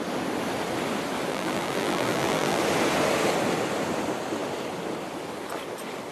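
Surf breaking and washing over a rocky shore: the rush of water swells to a peak about halfway through, then ebbs away.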